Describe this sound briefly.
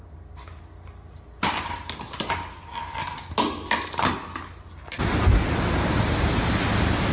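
A dog pushing a ball around a tiled floor.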